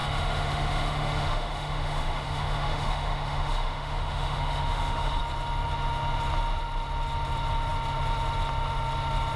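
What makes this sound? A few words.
motorcycle engine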